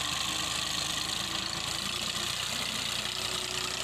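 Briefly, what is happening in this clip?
Farm tractor's diesel engine running steadily.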